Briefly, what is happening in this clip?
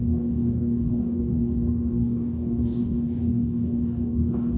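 Paint booth exhaust fan running with a steady low hum.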